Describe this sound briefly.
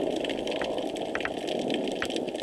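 Underwater noise near a pier picked up by a hydrophone.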